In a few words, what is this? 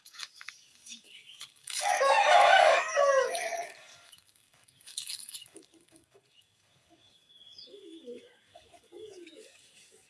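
chicken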